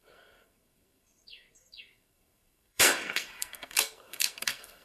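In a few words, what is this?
rifle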